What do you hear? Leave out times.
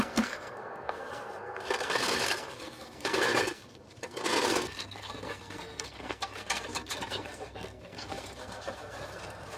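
Hand trowel scraping and smoothing wet concrete along the top of a wooden form.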